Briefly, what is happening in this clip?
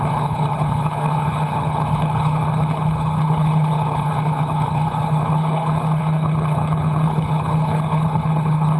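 Motorcycle engine running at steady revs, heard from a camera mounted on the bike, over a haze of wind and road noise.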